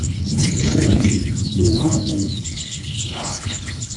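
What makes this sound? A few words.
animal call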